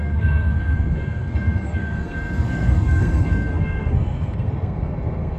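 Railroad crossing bell ringing steadily, stopping about three and a half seconds in as the crossing gates rise after the train has cleared. Under it runs the low rumble of the departing freight train.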